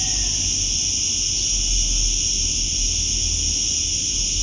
Soundscapes > Nature
quick phone recording at the courtyard of a house in main town Rabat/Victoria, Gozo, Malta (2025-07-02_09-45-09)